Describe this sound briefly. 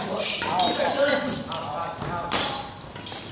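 Irregular footfalls and stamping lunges of badminton shadow footwork on a hard indoor court floor, with voices talking throughout.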